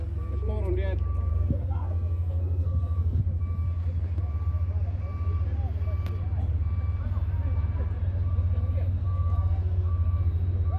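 Truck reversing alarm sounding a steady train of evenly spaced beeps over a constant low rumble, with voices in the background.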